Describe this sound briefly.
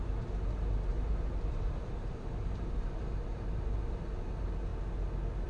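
Diesel engine of a 2018 Freightliner Cascadia semi truck heard from inside the cab, a steady low rumble as the truck rolls slowly at low speed.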